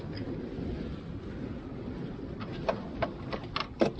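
Wind buffeting the microphone aboard a small boat at sea, a steady rumbling noise. About a second and a half before the end there is a run of sharp knocks and clicks, the loudest near the end.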